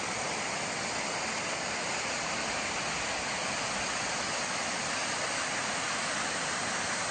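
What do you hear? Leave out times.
Bertha Falls, a mountain waterfall cascading down tiers of layered rock.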